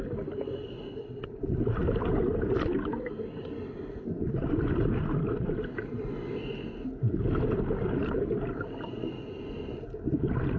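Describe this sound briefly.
Scuba diver breathing through a regulator underwater.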